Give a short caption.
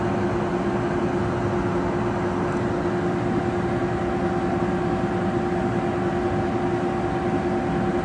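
Laser cutter running while it cuts 3/8-inch acrylic: a steady whirring hum with a constant low tone.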